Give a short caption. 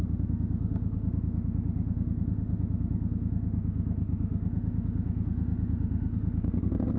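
Triumph Scrambler 1200 XC's 1200 cc parallel-twin engine and exhaust under way.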